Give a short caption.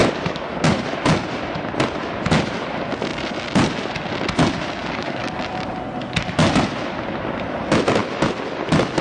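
Fireworks display.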